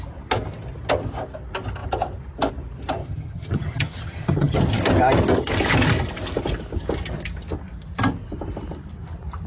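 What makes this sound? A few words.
mortar and pestle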